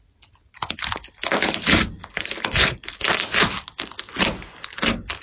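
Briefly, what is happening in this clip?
Thick glossy slime being stretched, pulled apart and pressed by hand, sticky and full of many small clicks and pops as it tears and trapped air pockets burst. It comes in three spells with short pauses between them.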